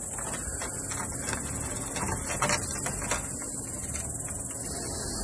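Steady high-pitched insect chirring, with faint scattered taps and scratches of a cat's claws gripping a wooden plank as it climbs down.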